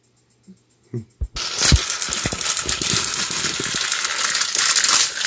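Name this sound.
toy trains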